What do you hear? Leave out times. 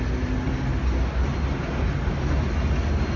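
Vintage New York City Subway train running along an elevated track.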